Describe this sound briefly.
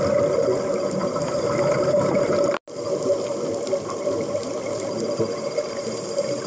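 Muffled underwater sound heard through a camera housing: a steady low rush.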